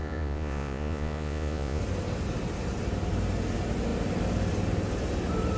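Air horn toots briefly right at the start, then the steady low rumble of a Hino AK8 diesel bus running, with road noise.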